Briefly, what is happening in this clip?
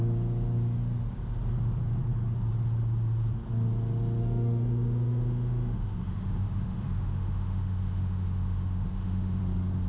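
Hyundai i30 N's 2.0-litre turbocharged four-cylinder heard from inside the cabin at steady motorway speed: a low, even drone over tyre noise on a wet road.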